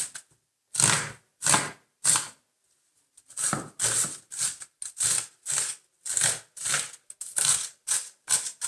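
Kitchen knife chopping an onion on a wooden cutting board: a run of sharp knocks, about two or three a second, with a short pause about two and a half seconds in and another near the end.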